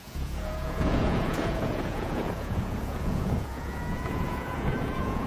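Thunderstorm with heavy rain and loud thunder from a close lightning strike: a sharp crack about one and a half seconds in, then continued rumbling.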